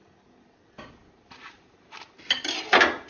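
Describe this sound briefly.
Kitchen handling clatter.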